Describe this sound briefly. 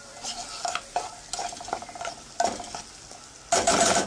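Spatula stirring and scraping diced carrot, celery and onion soffritto frying in oil in a nonstick pot, with a gentle sizzle underneath. The strokes come in short scrapes.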